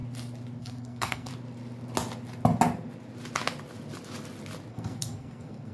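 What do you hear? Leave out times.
Kitchen scissors snipping through bubble wrap, with the plastic crinkling as it is cut and pulled off a small cardboard box: scattered sharp snips, clicks and rustles. A steady low hum runs underneath.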